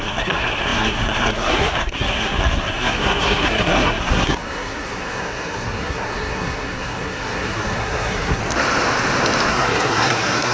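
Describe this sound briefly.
Hurricane wind and heavy rain, a steady rushing noise with wind buffeting the microphone.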